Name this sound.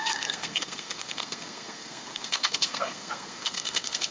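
wire handling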